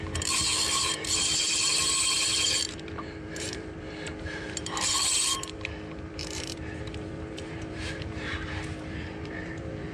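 Spinning reel's drag buzzing as a hooked fish runs and pulls line off it: one long run of about two and a half seconds, then a shorter burst near the middle.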